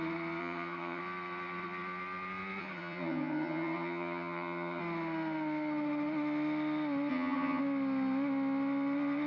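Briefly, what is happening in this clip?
Honda CBR600RR race bike's inline-four engine running near the top of its rev range, heard from on board. The pitch glides as the throttle is worked and jumps up or down several times as gears change.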